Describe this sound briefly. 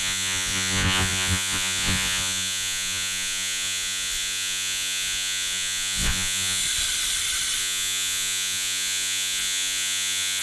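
Hypertherm Powermax 125 air plasma torch on a CNC gantry cutter cutting 5 mm steel plate: a steady, high hiss of the plasma arc.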